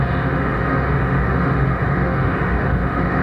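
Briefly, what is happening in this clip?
ICP Bingo ultralight's engine and propeller droning steadily in flight, heard from inside the cockpit.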